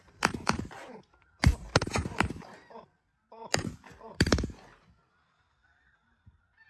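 A rapid volley of shotgun blasts from several hunters' Benelli semi-automatic shotguns, about half a dozen shots in the first five seconds. Faint snow geese calling follows.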